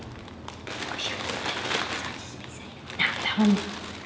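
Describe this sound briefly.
Plastic lettuce bags crinkling as they are handled, in irregular bursts.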